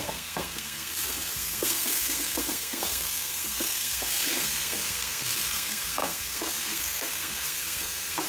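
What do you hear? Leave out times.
A wooden spoon knocks sharply several times against a chopping board and the rim of a steel pan as diced tomato is scraped into frying vegetables.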